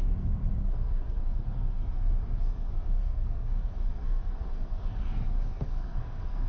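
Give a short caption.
Steady low rumble of a Toyota Tundra pickup driving along a dirt trail, heard inside the cab: engine and tyre noise.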